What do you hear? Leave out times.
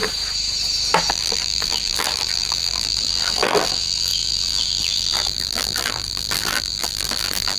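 Chorus of forest insects: a steady high-pitched buzz, with scattered sharp knocks and clicks over it.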